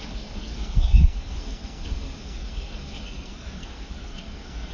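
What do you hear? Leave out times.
Small birds chirping over a steady low rumble, with a few dull low thumps.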